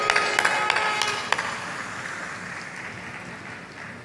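A crowd clapping in unison to the beat, about three claps a second, stopping after about a second and a half, then the sound fading away.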